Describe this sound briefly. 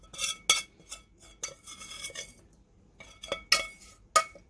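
A metal spoon scraping and clinking against stainless-steel pans while garlic-and-spice oil is scraped out of a small pan onto rice.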